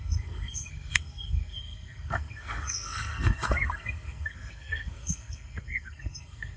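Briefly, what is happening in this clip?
Birds calling outdoors.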